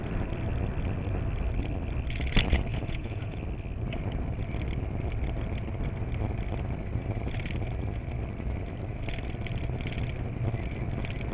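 Steady rolling and wind noise of a bicycle riding along a paved path, picked up by an action camera mounted on the bike. About two seconds in there is a sharp knock, then a smaller one.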